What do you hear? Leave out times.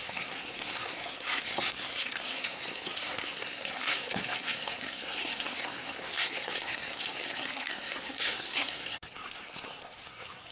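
Water trickling and pouring.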